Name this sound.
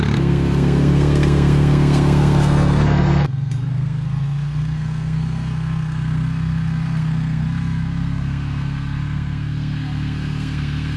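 ATV engine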